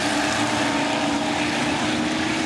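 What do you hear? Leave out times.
Dirt-track stock race cars' engines running together on the oval, a steady loud drone with a held engine tone and no clear revving or gear changes.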